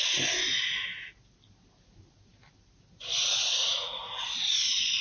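Black marker pen drawn across paper in two strokes, a soft scratchy hiss: the first stroke stops about a second in, the second starts about three seconds in.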